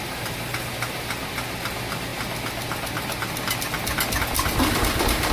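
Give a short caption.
Samsung front-load washer starting to spin with a single light towel.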